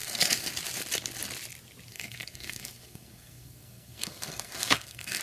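Thin clear plastic bag crinkling as a small camera mount inside it is handled and unwrapped. It goes quiet for a couple of seconds in the middle, then crinkles again, with a sharp click near the end.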